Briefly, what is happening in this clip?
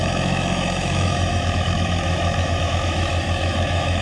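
Farm tractor's diesel engine working hard under load as it hauls a loaded trolley through deep water: a steady, low, pulsing drone.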